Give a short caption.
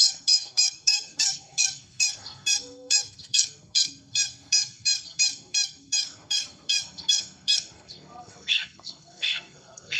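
Caged songbird calling over and over.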